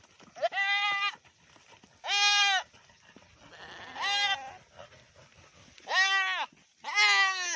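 Goat screaming in pain: five loud bleats over several seconds, each rising then falling in pitch. The cry of a goat whose scrotum is caught and pulled on another goat's horn.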